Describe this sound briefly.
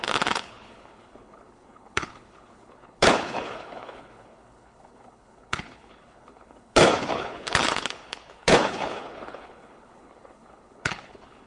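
Blaze of Glory 73-shot consumer fireworks cake firing shot after shot.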